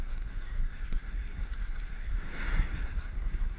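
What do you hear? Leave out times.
Wind rushing over a helmet camera's microphone while Rossignol Sin 7 skis carve and scrape across groomed snow, the scraping hiss swelling and fading with each turn.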